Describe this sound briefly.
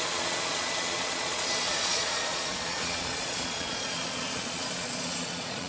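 Ryobi benchtop table saw ripping a thick pallet board lengthwise along the fence.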